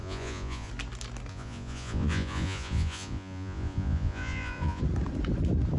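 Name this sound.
cat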